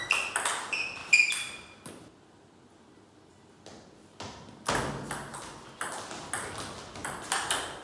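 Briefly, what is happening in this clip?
Table tennis rallies: the plastic ball clicking off rubber paddles and bouncing on the table in quick exchanges, in three bursts with pauses between points.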